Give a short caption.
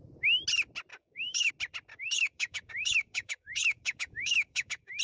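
Grey francolin calling.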